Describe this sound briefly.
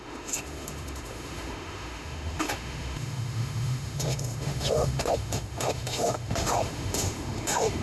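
Metal slotted ladle scraping and clinking against a metal pot as shallots, curry leaves and tomato are stirred over a wood fire.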